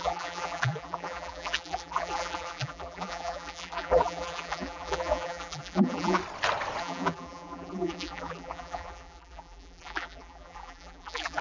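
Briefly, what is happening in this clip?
Canoe being paddled with a double-bladed paddle: repeated strokes splashing and dripping water.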